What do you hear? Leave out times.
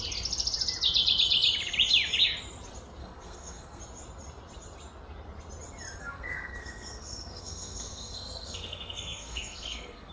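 Birds calling.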